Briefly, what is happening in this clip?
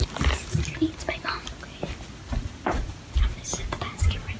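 A girl whispering in a small room, with handling noise from the phone she carries: scattered clicks and soft low thumps throughout.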